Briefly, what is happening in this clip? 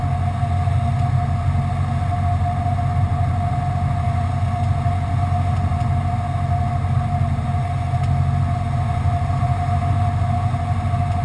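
Cessna 172's piston engine and propeller droning steadily, heard inside the cabin in flight, with a thin steady high tone above the low drone.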